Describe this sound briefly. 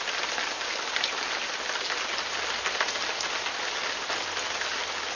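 Steady rain falling on wet pavement, with scattered sharp drops ticking close by.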